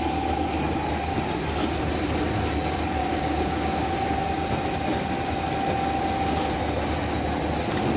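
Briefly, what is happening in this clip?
Malkit 997 combine harvester running at work with its maize header engaged: a steady engine drone under a constant high-pitched whine from the machine's drives.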